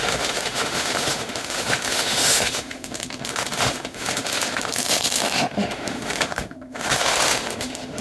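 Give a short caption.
A mail package being torn open and unpacked by hand: the packaging crinkles irregularly, with scattered louder handling noises.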